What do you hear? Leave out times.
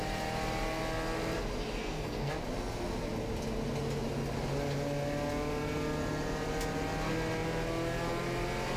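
Porsche 944 race car's four-cylinder engine heard from inside the cockpit at racing speed.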